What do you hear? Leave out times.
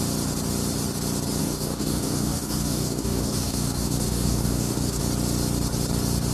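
Steady low electrical hum with hiss over it, unchanging throughout: the background noise of a silent film's transfer, with no other sound.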